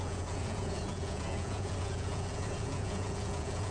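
Lobster boat's engine running steadily with a low drone, and a steadier, higher hum over it that fades out near the end. A constant hiss of wind and water sits beneath.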